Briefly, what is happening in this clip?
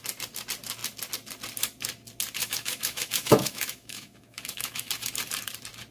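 Kitchen knife cutting through sausage-filled bread dough on a parchment-lined metal baking tray: a run of faint, quick ticks and taps as the blade meets the paper and tray.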